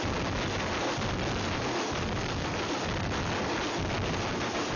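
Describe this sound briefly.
A troupe of hand-held frame drums beaten hard and fast with sticks, in a continuous dense rhythm. It is loud enough to overload the microphone into a constant distorted wash.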